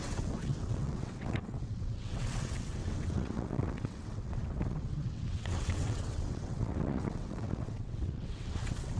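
Wind buffeting the microphone during a run down a snowy ski slope, with a scraping hiss of edges on the snow swelling about every three seconds as turns are made.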